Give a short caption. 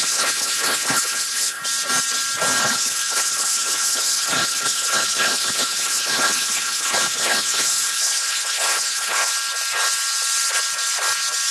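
Pressure-washer jet hissing as it sprays onto a wet, soapy rug, with the scrape of a stiff scrubbing brush working the pile.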